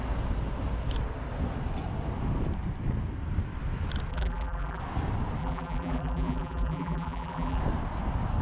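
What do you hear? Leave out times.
Wind noise on a bicycle-mounted camera's microphone while riding, with cars passing on the road alongside. There are a few brief sharp rattles or clicks.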